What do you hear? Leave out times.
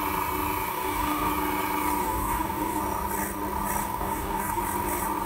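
Dremel rotary tool running with a steady whine, its bit working over a steel gearbox gear to clear light surface rust, with a faint scratching.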